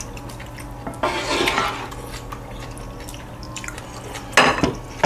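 Rice porridge being scooped with a wooden ladle and poured into a glass bowl, a soft wet slosh about one and a half seconds in. Near the end come three sharp knocks of dishes and utensils, the first the loudest.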